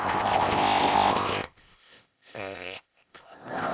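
A long, drawn-out fart with a pitch that rises toward its end. About a second later comes a second, shorter fart with a clear pitch.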